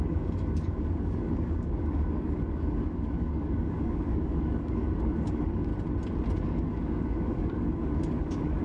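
Cabin noise of a Boeing 737-900ER taxiing: a steady low rumble from its CFM56 engines at idle and its rolling wheels, with faint steady whine tones and occasional light clicks.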